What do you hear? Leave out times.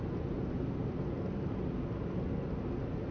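Car driving at steady speed on a highway: a continuous low rumble of road and engine noise.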